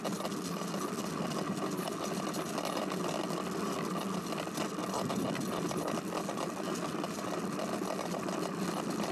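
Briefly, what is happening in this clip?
Bike riding fast over hard ground: a steady rolling rumble from the wheels, with constant rattling and clicking.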